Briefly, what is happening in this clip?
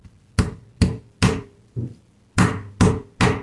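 Meat mallet pounding a chicken breast through plastic wrap on a wooden cutting board.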